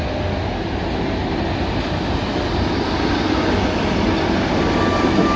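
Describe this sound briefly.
A coupled Hägglunds M29 and ASEA M28 tram running on street track.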